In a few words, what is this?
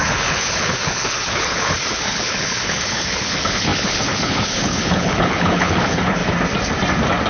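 steam locomotive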